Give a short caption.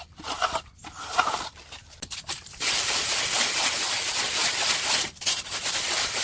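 A puppy whimpering in a run of short high cries.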